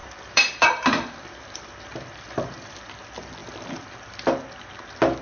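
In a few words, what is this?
stirring pot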